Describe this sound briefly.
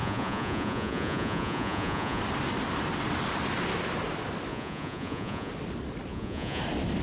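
Heavy ocean surf breaking and washing up the beach, with wind buffeting the microphone.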